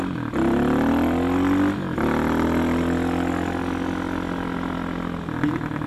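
Kawasaki D-Tracker's 292cc single-cylinder engine, with a high-lift cam, FCR carburettor and Delta exhaust, pulling hard under acceleration. The pitch climbs, drops sharply at upshifts about half a second and one and a half seconds in, then runs steady and eases slightly, with another brief dip near the end.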